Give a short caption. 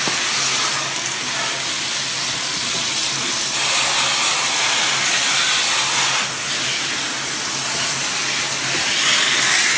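Low-pressure water spray hissing steadily as it rinses an engine bay, the water pattering on the engine cover and parts, with a few small clicks and knocks.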